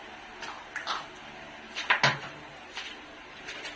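A few light knocks and clacks of kitchen things being handled, the loudest nearly two seconds in with a dull thud under it, over a faint steady background hiss.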